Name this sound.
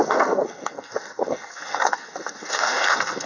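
wiring harness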